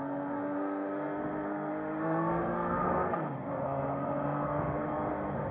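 Triumph Trident 660's inline three-cylinder engine accelerating, its pitch climbing steadily, then dropping suddenly at an upshift just before three seconds in and running on at a steadier pitch.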